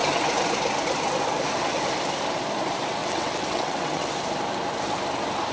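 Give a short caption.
Boat engine running steadily under way.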